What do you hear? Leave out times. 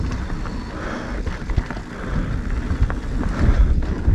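Mountain bike being ridden along a dirt trail: a continuous rolling rumble of tyres and rattles from the bike over the bumps.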